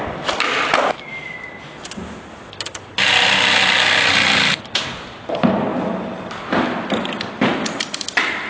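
Skateboard wheels rolling on concrete with a few sharp clacks of the board. About two and a half seconds in, a jigsaw cuts through a board for about a second and a half; this is the loudest sound. After it come scattered knocks and clicks.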